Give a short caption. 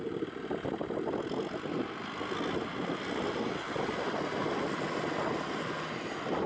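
Kubota M6040 tractor's diesel engine working under load as the tractor, bogged down in deep mud with a loaded trailer behind it, tries to drive out. The level rises and falls irregularly.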